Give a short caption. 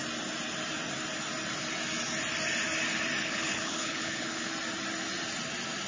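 Handheld hair dryer switched on.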